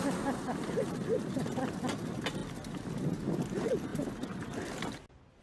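Road and wind noise from riding in a moving vehicle, with people's voices chattering and a few knocks. It cuts off abruptly about five seconds in to a much quieter background hum.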